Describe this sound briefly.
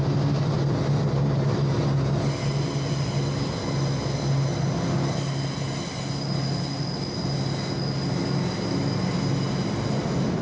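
Class 66 diesel locomotive's two-stroke V12 engine running with a loud steady drone.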